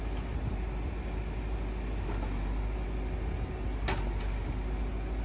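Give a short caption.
Terex TLB 740S backhoe loader's diesel engine running steadily.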